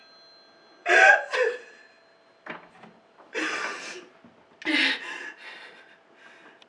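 A woman sobbing: several short, broken cries and gasping breaths, with a faint steady hum underneath.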